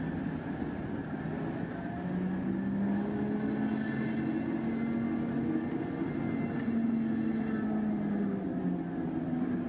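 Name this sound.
diesel locomotive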